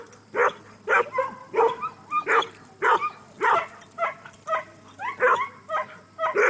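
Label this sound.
dog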